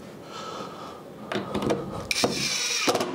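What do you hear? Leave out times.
Cordless drill driver driving screws through small wooden blocks into MDF.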